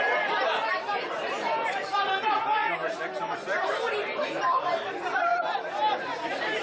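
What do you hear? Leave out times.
Many voices talking and calling over one another, the steady chatter of sideline spectators and players during a Gaelic football match.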